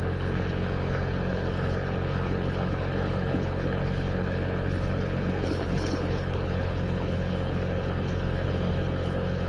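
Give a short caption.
Honda Ruckus scooter's 49cc single-cylinder four-stroke engine running steadily as it is ridden slowly over a rutted dirt track.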